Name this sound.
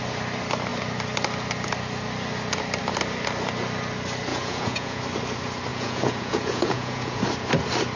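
scrubbing towel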